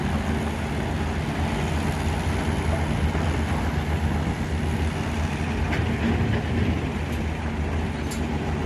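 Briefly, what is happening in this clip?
A mobile impact stone crusher and a Hitachi excavator's diesel running steadily together, the crusher rumbling and clattering as it breaks rock fed into its hopper.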